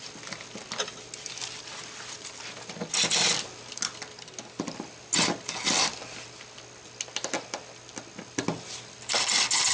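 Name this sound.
cordless drill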